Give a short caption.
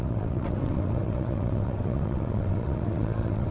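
Airbus A330-200 cabin noise while taxiing.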